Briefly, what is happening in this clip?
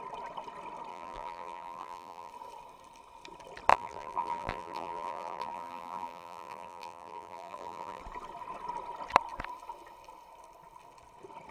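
Underwater sound of scuba breathing through a regulator.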